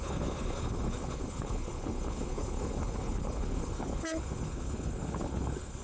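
Steady low rumble of a boat under way, with wind on the microphone, and one short horn toot about three and a half seconds in.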